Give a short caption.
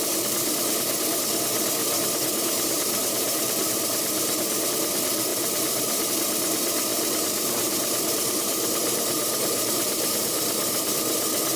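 Live steam hissing steadily through a Stuart twin launch model steam engine on its steam test.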